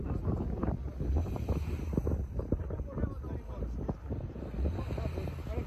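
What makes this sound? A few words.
SUV engine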